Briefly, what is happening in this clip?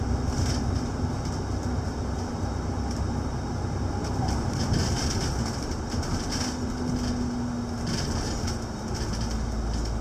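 Upper-deck cabin noise of a double-decker bus driving at speed: a steady engine drone and road rumble, with brief rattles coming and going.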